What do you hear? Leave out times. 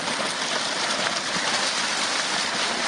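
Water gushing and splashing steadily from a strong outflow churning into a shallow pool.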